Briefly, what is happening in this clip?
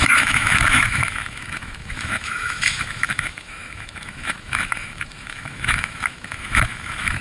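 Skis running through deep powder snow.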